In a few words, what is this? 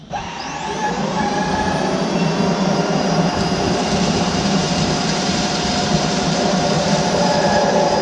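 vacuum cleaner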